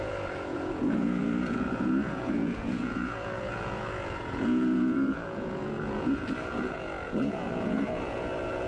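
Yamaha YZ250 two-stroke dirt bike engine under way, revving up in several short bursts and dropping back as the throttle is opened and closed.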